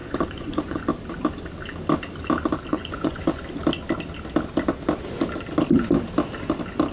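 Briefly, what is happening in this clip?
1998 Mr. Coffee BL110 10-cup drip coffee maker brewing.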